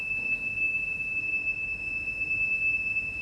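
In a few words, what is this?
alarm buzzer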